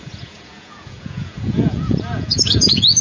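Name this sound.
goldfinch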